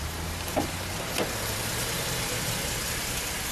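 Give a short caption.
A car engine idling steadily.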